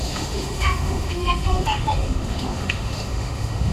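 Water from a burst water main running steadily along a flooded curb and gutter. Voices are heard in the background during the first half.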